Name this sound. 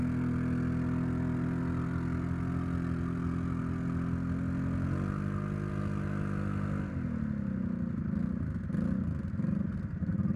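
ATV engine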